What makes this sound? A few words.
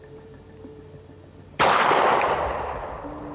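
pistol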